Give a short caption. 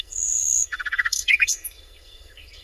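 Songbirds singing.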